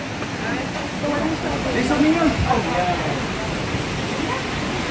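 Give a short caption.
Steady rush of a waterfall pouring into a plunge pool.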